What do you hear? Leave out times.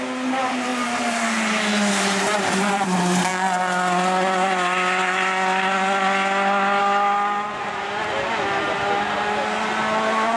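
Suzuki Swift GTi rally car's engine revving hard and driven flat out. The pitch climbs and drops again and again with gear changes and lifts for corners.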